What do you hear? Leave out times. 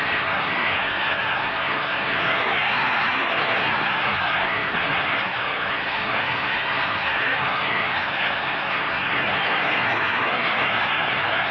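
Crowd noise from a large boxing audience.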